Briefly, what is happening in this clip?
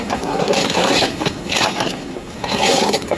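Rummaging in a truck cab's storage compartment: irregular clicks, knocks and scrapes of hard plastic and loose items, with rustling of packets and bags.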